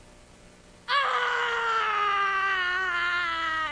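A boy's long, loud wail, starting about a second in and held for nearly three seconds, slowly falling in pitch with a waver near the end before it cuts off.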